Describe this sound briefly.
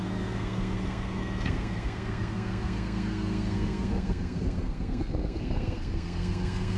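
John Deere 644H wheel loader's diesel engine revving up and dropping back as it works, its pitch rising and falling in four long swells over a steady low rumble. Scattered knocks and rattles come in during the later swells.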